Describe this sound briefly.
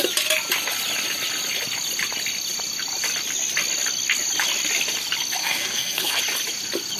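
Insects chirring outdoors in a steady, high-pitched drone, with scattered short bird chirps over it.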